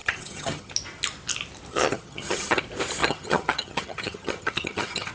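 Close-miked biting and chewing of a mochi ice cream ball with a cookie dough and chocolate filling, heard as a string of short, sharp mouth clicks and smacks with a few louder bites.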